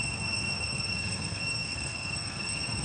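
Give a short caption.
Outdoor background sound.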